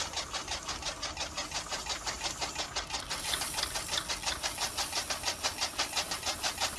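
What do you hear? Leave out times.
Small electric motor driving a miniature model grain machine for paddy rice, with a rapid, steady mechanical rattle.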